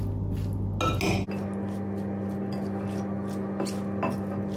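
Metal spoon clinking against a glass bowl while stirring a black-eyed pea salad: two sharp clinks about a second in, then two faint taps near the end, over a low steady hum.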